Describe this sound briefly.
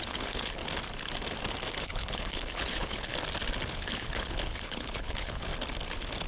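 Stroller wheels rolling steadily along the ground: a continuous gritty crackle made of many fine clicks, with a low rumble underneath.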